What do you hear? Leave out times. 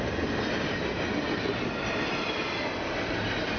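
Double-stack intermodal train of container well cars rolling past at speed: a loud, steady rush of steel wheels on rail with a rhythmic clickety-clack over the rail joints and a wavering high squeal from the wheels.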